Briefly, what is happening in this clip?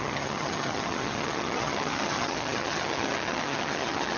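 Shallow mountain river rushing over stones.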